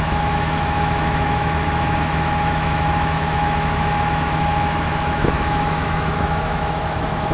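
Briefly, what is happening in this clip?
Steady engine drone with a constant higher tone running through it.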